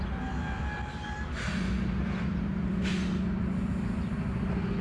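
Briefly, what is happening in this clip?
Norfolk Southern diesel locomotives running light across a steel truss bridge.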